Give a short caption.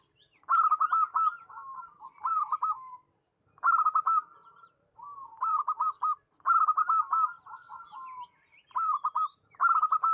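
Zebra dove (perkutut) singing.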